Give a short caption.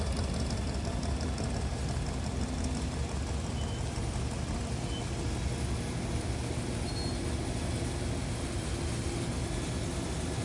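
A car engine running, a steady low rumble.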